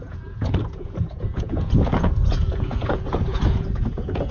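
Small waves slapping and lapping against the side of an open fishing boat, with irregular knocks and splashes over a low rumble.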